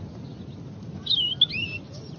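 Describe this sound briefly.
European robin singing.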